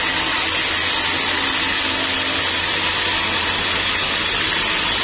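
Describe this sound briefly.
Homemade band sawmill running and sawing through a trembesi (rain tree) log: a steady, high-pitched whine and hiss from the blade in the wood, with the saw's motor running underneath.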